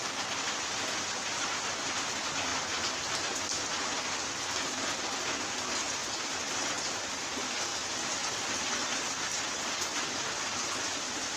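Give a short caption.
Steady rain falling on a tiled patio and concrete yard, with a few louder single drops ticking through the even patter.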